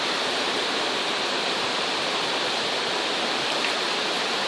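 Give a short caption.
Running water of a shallow stream flowing steadily, with a few faint short ticks now and then.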